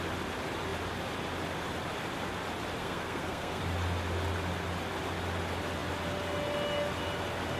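Steady rushing noise with a faint low hum that swells about halfway through, and a few faint held tones near the end.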